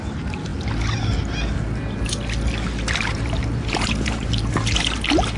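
Water splashing and sloshing as a hooked fish thrashes at the surface and is scooped into a landing net: many short irregular splashes over a low steady rumble.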